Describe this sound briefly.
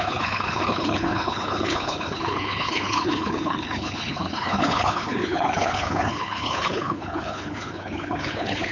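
Muddy water sloshing and churning as a tractor-drawn rotavator tills a flooded paddy field, over the steady low drone of the tractor's engine.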